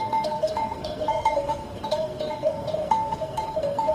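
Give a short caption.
Sheep bells clanking unevenly and continuously, at two main pitches.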